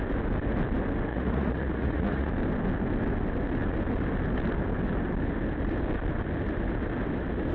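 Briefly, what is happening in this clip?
Steady, loud driving noise from aboard a moving vehicle climbing a mountain road: engine running with rushing wind and road noise.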